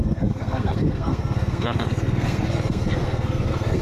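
Motorcycle engine running steadily while riding along a dirt road.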